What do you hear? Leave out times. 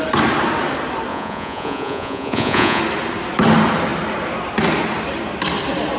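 Scattered thuds echoing through a large hall, about seven in all.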